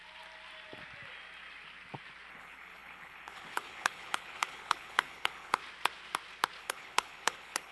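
Audience applauding in a hall. From about halfway through, sharp, evenly spaced claps about three a second stand out above the general clapping.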